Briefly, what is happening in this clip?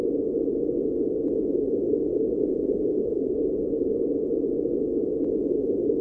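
A steady, unchanging low drone with no rhythm, breaks or changes in pitch.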